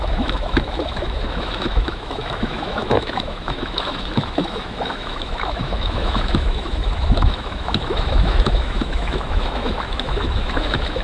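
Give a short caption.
Water lapping and splashing against an inflatable drop-stitch kayak as it is paddled across a lake, with wind buffeting the microphone in a low rumble.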